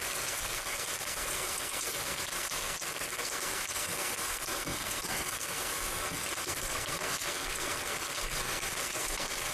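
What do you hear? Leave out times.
Food deep-frying in hot cooking oil.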